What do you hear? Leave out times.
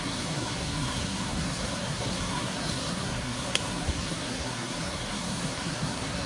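Pelonis Safe-T-Furnace 1500 W ceramic disc space heater running: a steady fan whir with a low hum.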